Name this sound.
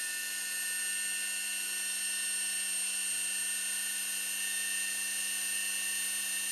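rotary tool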